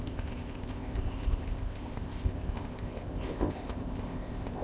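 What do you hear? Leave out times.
Mountain bike riding along a packed-dirt trail: a steady rumble of tyres on dirt and wind on the microphone, with scattered knocks and rattles from the bike over bumps.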